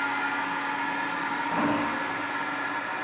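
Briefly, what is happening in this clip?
Fanuc Tape Center Model D CNC vertical milling machine cutting a metal block in a vise.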